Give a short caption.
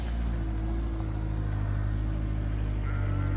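A flock of sheep bleating over and over at feeding time, many overlapping calls.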